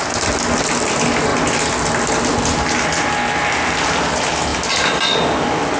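Cow urinating onto a concrete barn floor: a steady splashing hiss, with a single sharp click about five seconds in.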